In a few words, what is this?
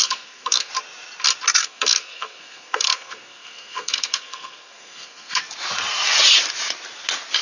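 ratchet wrench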